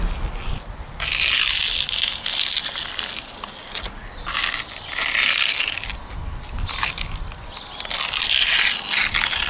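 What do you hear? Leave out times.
Raw beef being cut with a knife and the membrane being peeled off a raw liver by hand on a wooden board.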